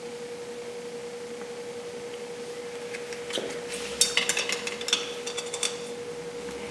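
A steady faint tone hums throughout, and about halfway through comes a short flurry of light clicks and clinks as small painting tools are handled.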